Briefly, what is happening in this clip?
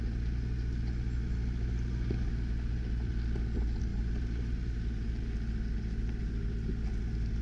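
Toyota Hilux pickup driving along a gravel track, heard from a camera on the outside of the body.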